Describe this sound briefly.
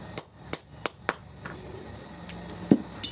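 Blacksmith's hand hammer striking a small hot-steel knife blank held in tongs on an anvil, metal on metal.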